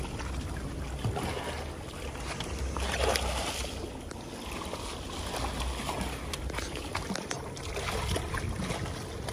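A boat's engine running steadily under an even wash of water and wind noise.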